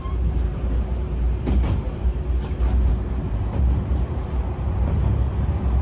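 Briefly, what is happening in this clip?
YR-880 diesel railcar heard from inside its driver's cab while running: a steady low rumble of engine and wheels, with wheels clicking over rail joints now and then.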